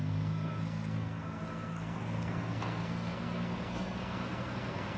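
Diesel engine of an Oshkosh front-discharge concrete mixer truck running steadily at an even low pitch, with a few faint knocks from the work site.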